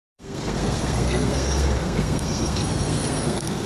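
Street traffic noise with a low engine hum, under the voices of a crowd of people talking.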